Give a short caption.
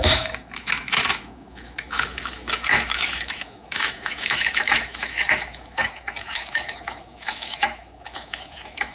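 Paper wrapper and thin cardboard packaging of a Mini Brands toy capsule rustling, crinkling and tearing as it is unwrapped by hand, in short bursts with pauses between.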